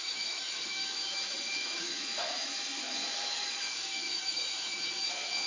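Electric power-tool motor running at full speed: a steady high-pitched whine.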